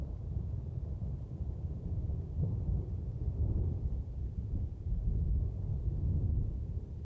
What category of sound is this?
Soundscapes > Nature